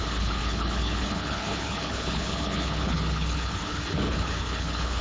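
Steady hum of running industrial machinery, with several steady tones over a deep rumble. There are two brief knocks, about three and four seconds in.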